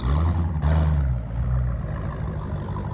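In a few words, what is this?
car engine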